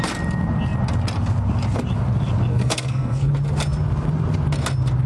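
Steel Halligan bar clanking and scraping against a padlock hasp as it is set and pried, with a sharp metal strike at the start that rings briefly, then scattered knocks. An engine idles steadily underneath.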